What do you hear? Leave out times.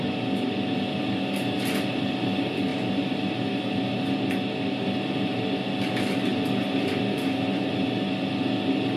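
Światowit M4 impeller washing machine washing a load: its EDA SED-110-4 motor hums steadily while the impeller churns the soapy water and laundry, with a few faint ticks now and then.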